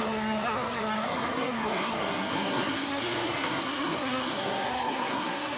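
International Harvester super stock pulling tractor's turbocharged engine running flat out under load as it drags the weight sled. The engine note holds steady, then climbs about four seconds in, with a high whine rising near the end.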